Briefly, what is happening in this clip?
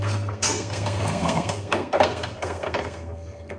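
Hand work inside a steel ute tailgate: scattered small metallic clicks and knocks of tools and parts as the latch brackets are worked on, over a steady faint hum.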